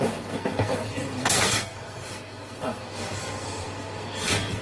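Wire oven shelves being slid and repositioned in their runners: metal racks knock and clatter against the oven several times, the loudest a longer scraping clatter about one and a half seconds in. A steady low hum runs underneath.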